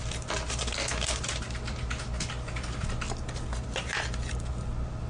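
A baseball card and clear plastic card sleeves handled on a desk mat, a card slid into the plastic holder: light crinkling with scattered small clicks and one sharper click about four seconds in, over a steady low hum.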